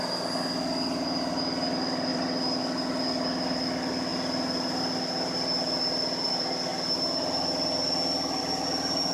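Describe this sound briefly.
Rebuilt marine diesel engine running steadily on a dynamometer at about 2,350 rpm while the load is raised, power climbing from about 400 to 640 hp. It grows gradually louder, with a high whine that slowly rises in pitch.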